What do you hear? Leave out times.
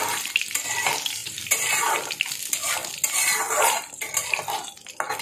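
Steel spatula stirring and scraping against a metal kadai while a tempering of dried red chillies, cumin, bay leaf and curry leaves sizzles in hot oil.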